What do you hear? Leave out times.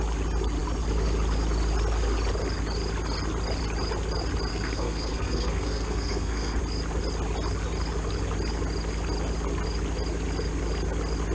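Watersnake T24 electric trolling motor running steadily, a low hum over water washing past the kayak's hull.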